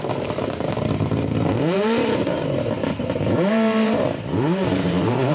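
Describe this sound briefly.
Rally car engines revving hard at speed on a stage, the pitch climbing and dropping back again and again with gear changes as the cars pass.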